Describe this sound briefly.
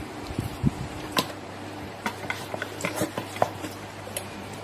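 Hands rubbing marinade into a raw whole chicken in a plastic bowl: scattered wet squishes, small clicks and taps.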